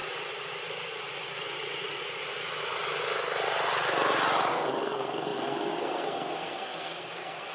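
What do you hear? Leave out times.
Engine noise of something passing by.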